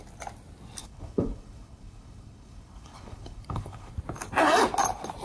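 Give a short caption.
Close-up handling of a silicone zipper pouch: scattered crinkles, clicks and scrapes.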